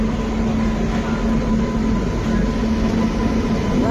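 WAP-7 electric locomotive hauling an express train slowly into a station platform: a steady hum over the rumble of the train rolling on the rails.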